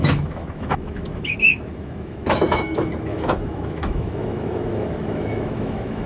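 Metal clanks and clicks of tramway gear: a hand point lever shifting the switch blades, then the notched controller handle of a vintage electric tram being turned. A brief high squeal about one and a half seconds in is the loudest sound.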